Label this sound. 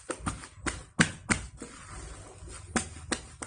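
slime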